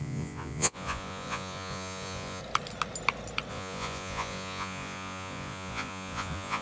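Sharp, irregular clicks and clinks, about fifteen over five seconds, as a dog bites and mouths at a metal garden wind spinner on its pole. A steady low rumble runs underneath.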